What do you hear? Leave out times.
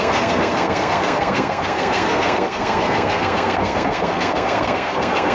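Narrow gauge railway train running along the track: a steady rumble with occasional sharp clicks from the wheels.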